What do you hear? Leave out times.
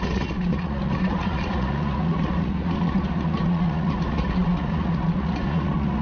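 Kubota L2501 tractor's three-cylinder diesel engine running steadily while pulling a disc harrow through the ground.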